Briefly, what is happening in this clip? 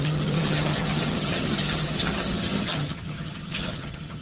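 Peugeot 206 rally car's engine heard from inside the cabin, pulling hard with its pitch rising slowly.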